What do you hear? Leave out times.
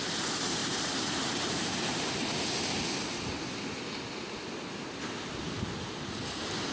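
Small sea waves breaking and washing up a sandy beach.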